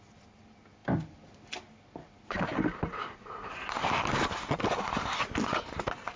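Handling noise of a camera being moved about in a car's engine bay: a single click about a second in, then from about two and a half seconds irregular rustling, scraping and knocking that grows louder.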